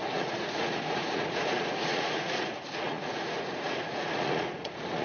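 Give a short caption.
Heavy thunderstorm rain driven by strong wind, a dense steady rush that swells and eases with the gusts.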